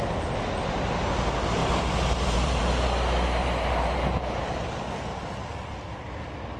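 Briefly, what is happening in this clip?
Heavy diesel lorries passing one after another, their engines and tyres swelling as each comes near and fading as it goes.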